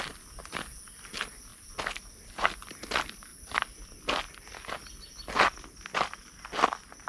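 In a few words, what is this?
footsteps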